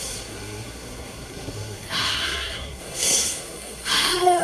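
A woman sniffling and breathing sharply through the nose, her eyes stinging from freshly cut onions, in a few short bursts, followed near the end by a brief voiced sound.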